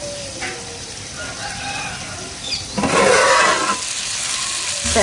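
Fish curry sizzling in an aluminium pot: about three seconds in, the lid comes off and a loud hissing sizzle lasts about a second. Faint bird calls sound before and after it.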